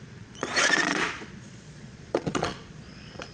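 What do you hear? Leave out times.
Power drill running in bursts.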